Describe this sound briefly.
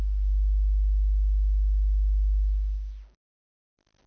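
Very deep, steady bass tone from Cerwin-Vega subwoofers, in two long blasts.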